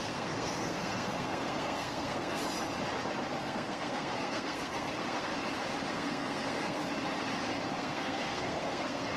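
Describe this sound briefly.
Intermodal freight train cars rolling past on a curve: a steady rumble and clatter of steel wheels on rail.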